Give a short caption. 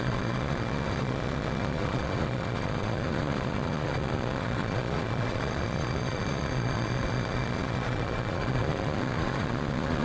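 Onboard sound of a flying RC model airplane: the motor and propeller running with a steady hum, under loud wind rush on the camera's microphone.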